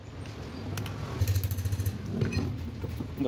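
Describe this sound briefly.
A screwdriver and loose screws clink and tap against the metal rear housing of a car alternator as its regulator plate is unscrewed.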